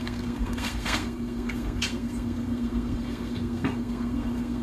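Kitchen handling noises: a few brief rustles and knocks as food packaging and items on the counter are handled, the sharpest about one and a half and three and a half seconds in, over a steady low hum.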